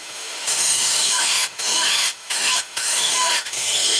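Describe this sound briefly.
Angle grinder cutting and grinding the steel of a tractor's plough disc, a harsh grinding noise.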